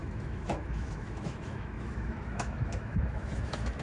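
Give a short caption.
A few sharp clicks.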